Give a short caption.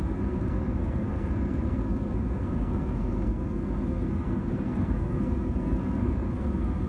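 Airbus A320neo jet engines and runway rumble during the takeoff roll, heard inside the cabin.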